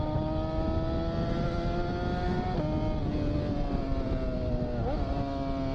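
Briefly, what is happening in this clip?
BMW sport bike's engine running at road speed, its pitch climbing slowly and dropping at several gear changes, under heavy wind rush; the bike is still on its old exhaust.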